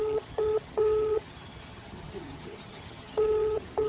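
Telephone ringback tone heard through a smartphone's loudspeaker: a steady mid-pitched tone in short double pulses. One pair sounds at the start and the next comes about three seconds later, with roughly two seconds of silence between: the call is ringing at the other end and has not yet been answered.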